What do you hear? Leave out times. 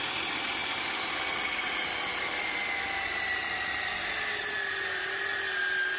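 Hercules 12 in. sliding compound miter saw's electric motor spinning up and running with a steady high whine while the blade cuts a board.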